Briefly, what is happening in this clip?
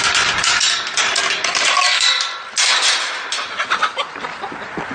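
Chickens clucking and squawking.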